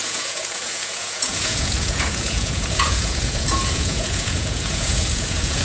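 Chopped okra sizzling as it sautés in a little oil in a kadai, stirred with a spatula that scrapes and clicks against the pan several times. A low rumble comes in about one and a half seconds in.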